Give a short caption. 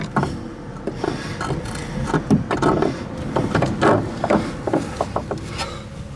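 Irregular metal knocks, clunks and scraping as a front suspension strut with its coil spring is worked up into the wheel arch under the upper control arm and fitted into place.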